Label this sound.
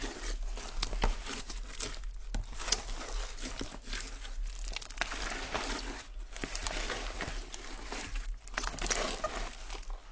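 slime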